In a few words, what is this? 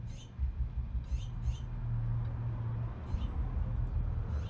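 bird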